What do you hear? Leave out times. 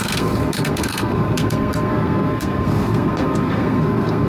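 Stryker CB radio's channel-selector encoder clicking through its detents as the knob is turned to step through the channels.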